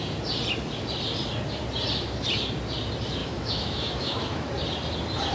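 Small birds chirping: short high calls repeated about once or twice a second over a faint steady background hiss.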